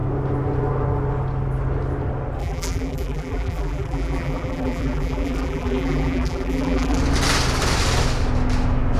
asakusa, tokyo - bamboo sticks, wind, few steps on an empty street
Tokyo, Japan